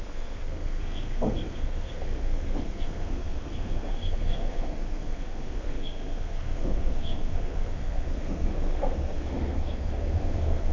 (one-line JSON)
{"title": "Gaigaliai, Lithuania, old watertower", "date": "2021-02-16 16:25:00", "description": "old watertower covered with frozen water and icicles. mild wind. recorded with geophone. very quiet tower - I had to boost sound a little bit...", "latitude": "55.60", "longitude": "25.60", "altitude": "142", "timezone": "Europe/Vilnius"}